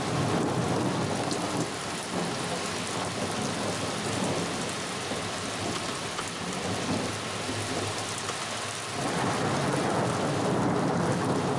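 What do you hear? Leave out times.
Hail and rain pelting down.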